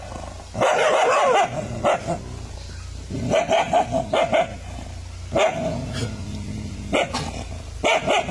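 Street dogs barking at their own reflections in a mirror, in repeated bursts of quick, sharp barks with pauses between.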